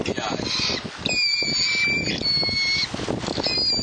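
Swallow-tailed gull calling in long, high, steady whistled notes, several in a row starting about a second in, over a steady background rush.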